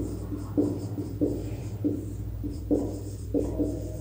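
Pen writing in short scratchy strokes, about two or three a second, over a faint steady electrical hum.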